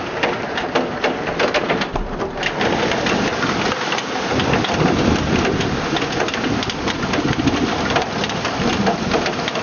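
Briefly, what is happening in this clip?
Hail and heavy rain pelting the window glass and sill.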